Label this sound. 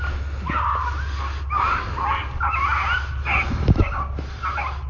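dog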